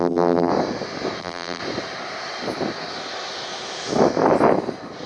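Airbus Beluga XL's jet engines running at taxi power as the aircraft rolls past: a steady rushing hiss with a faint high whine. Twice, loud gusty rushes of wind buffet the microphone over it.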